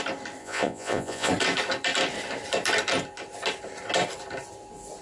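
A landing-net adaptor being screwed onto its carbon handle: a run of faint, irregular small clicks and scrapes as the threads turn, with one sharper click about four seconds in, then it goes quiet.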